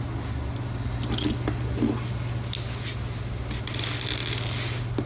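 Small plastic shell pieces of a Cheerson CX-10 nano quadcopter being handled and fitted back together: scattered light clicks and scrapes, with a quick burst of crackly clicking about four seconds in, over a steady low hum.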